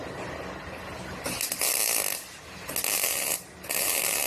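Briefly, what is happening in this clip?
MIG welder arc crackling in three bursts as the new sheet-steel quarter panel extension is tack-welded on: two short ones.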